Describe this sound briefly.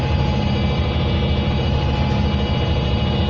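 Orion VII compressed-natural-gas transit bus idling steadily at the curb, its engine a constant hum that holds pitch and level throughout.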